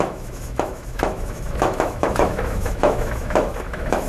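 Chalk writing on a chalkboard: an uneven series of sharp taps and short scrapes as a word is written.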